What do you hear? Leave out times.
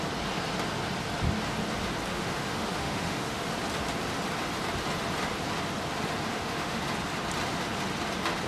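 Steady rain falling: an even hiss without breaks, with a few sharper ticks now and then.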